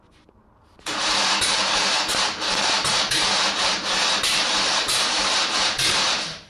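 Electric starter cranking the 1971 Moto Guzzi V7's 90-degree V-twin, with uneven louder pulses as it turns over. It starts about a second in and stops after about five and a half seconds, the engine not settling into a run.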